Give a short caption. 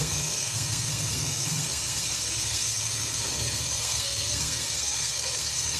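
Chicken pieces frying in oil in a metal pot over a low gas flame, a steady gentle sizzle.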